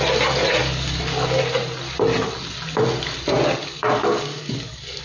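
A black plastic spatula stirring and scraping onion and tomato masala around a non-stick kadhai, in a few separate strokes about a second apart.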